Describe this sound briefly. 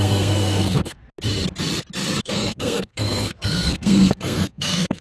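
Cordless drill running as it bores small holes through a thin metal plate, a steady motor whine that stops and starts in short bursts, with several brief dead silences between them.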